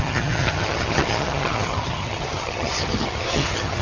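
Wind buffeting the microphone, with a low rumble that eases after the first second, and a few faint knocks from someone climbing up the back of a van onto its roof.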